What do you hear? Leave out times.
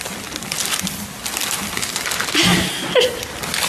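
Plastic shopping bag crinkling faintly as a kitten moves around underneath it.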